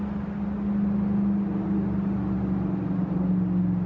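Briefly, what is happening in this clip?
A motor vehicle's engine running close by.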